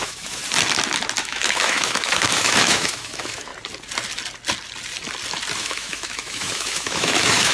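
Plastic shopping bag and snack bags crinkling and rustling in repeated bursts as food items are handled and packed into the bag. The crinkling stops shortly before the end.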